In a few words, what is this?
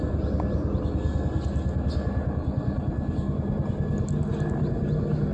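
rumble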